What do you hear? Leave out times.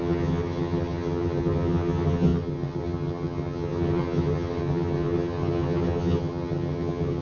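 A car driving steadily: a constant low rumble of road and engine noise, heard from inside the cabin, with a faint steady hum over it.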